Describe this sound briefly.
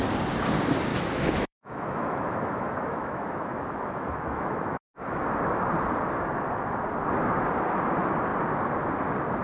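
Whitewater rapids rushing and churning around a kayak as steady, loud water noise.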